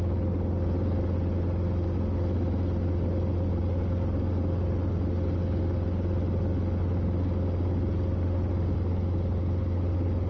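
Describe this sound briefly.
Robinson R22 helicopter running steadily as it hover-taxis low along a taxiway, making a loud, unchanging deep drone with a fainter steady tone above it.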